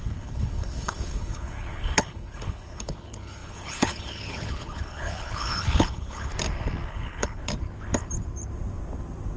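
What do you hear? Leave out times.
Traxxas E-Maxx RC monster truck with a 6S-powered EZRUN 2200 kV brushless motor driving over gravel and grass: motor and tyre noise rising and falling.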